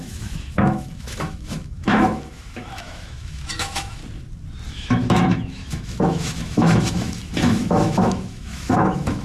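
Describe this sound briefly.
Irregular metallic clanking and knocking, a tin can being worked with a tool, the strikes coming at uneven intervals.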